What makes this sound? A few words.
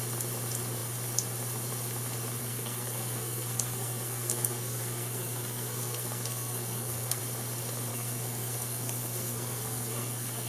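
water hammer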